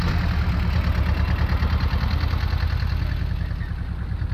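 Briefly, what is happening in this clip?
Tractor engine running steadily while pulling a seed drill, getting louder as it approaches.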